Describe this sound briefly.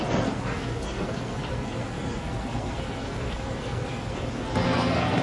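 Steady outdoor ambience with a constant low hum and a few faint bird calls.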